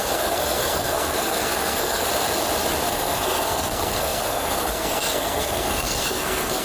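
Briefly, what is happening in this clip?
Passenger train running along the track, heard from an open window: a steady rumble of steel wheels on the rails over a low hum.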